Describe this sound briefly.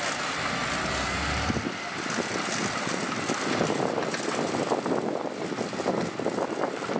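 Diesel engine of small earthmoving equipment running steadily.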